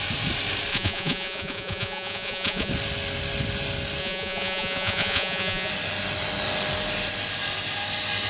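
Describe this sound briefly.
Electric T-Rex 450-clone RC helicopter in flight: a steady high-pitched motor whine over the buzz of the spinning rotors.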